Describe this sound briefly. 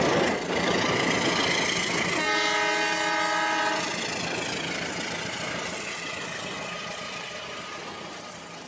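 Toy train running along plastic track.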